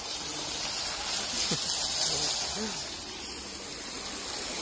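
Lit fountain's water jets splashing and falling into the basin: a steady rush of water.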